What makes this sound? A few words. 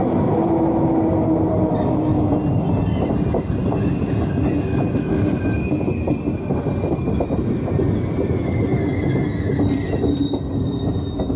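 train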